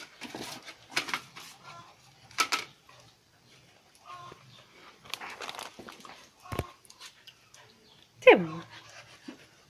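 A German Shepherd puppy playing with a rope tug toy on concrete: scattered short scuffs, rustles and mouthing noises. Near the end comes one loud cry that slides steeply down in pitch.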